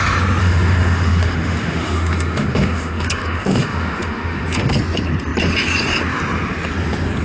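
Sharp metallic clicks and knocks from the telescopic aluminium handles of a Yato manual hydraulic crimping tool as they are worked and the extension locks into place: four clicks between about two and a half and five and a half seconds in, over a steady low background rumble.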